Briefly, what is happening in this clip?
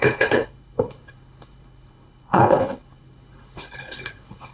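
Crunchy snack being bitten and chewed close by.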